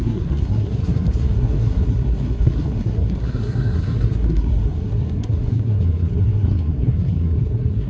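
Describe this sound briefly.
Car driving on the road: a steady low rumble of engine and tyres.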